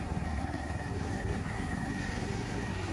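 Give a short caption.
Small farm vehicle engine running steadily at low revs while driving slowly behind a herd of cattle.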